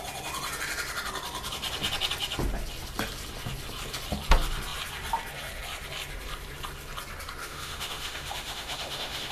haus waldfrieden, alf - tooth brushes, guest room, haus waldfrieden, alf
recorded may 31, 2008 - project: "hasenbrot - a private sound diary"